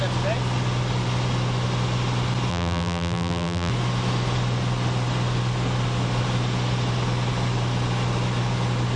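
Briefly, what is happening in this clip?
Piper PA-32 Cherokee Six's six-cylinder piston engine and propeller, a steady low drone heard inside the cabin in flight.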